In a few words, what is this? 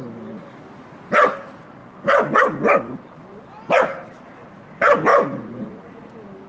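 dog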